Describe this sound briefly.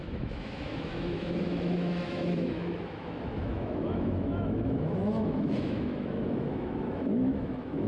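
KTM 300 EXC's single-cylinder two-stroke engine revving up and down again and again as the bike is ridden, the throttle opened and closed over rough ground.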